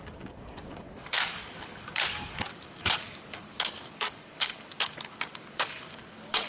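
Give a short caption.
Sharp slaps and clacks of hands striking wooden-stocked drill rifles during precision rifle drill.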